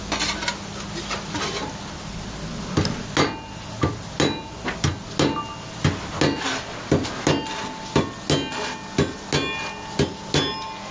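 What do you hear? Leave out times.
A small saw hammer tapping the steel blade of a Japanese ryoba saw against a small anvil. A few light taps come first.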